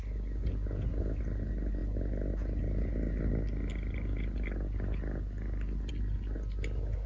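Kitten eating dry kibble from a plastic tub: crunching with scattered sharp little clicks, over a steady low rumble that sounds like purring.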